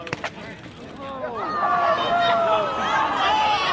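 A group of spectators' voices rises into cheers and long drawn-out 'whoa' calls as a water bottle rocket launches, starting about a second in. A couple of sharp clicks come just before, under half a second in.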